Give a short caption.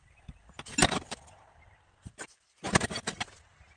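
Steel plates and hand tools clinking and knocking against a steel sheet as they are handled and positioned.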